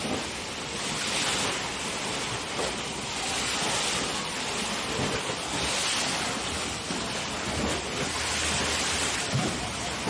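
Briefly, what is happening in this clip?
Machine-made waves in a giant wave pool surging and splashing as a steady rush of water, with scattered shouts from people in the water.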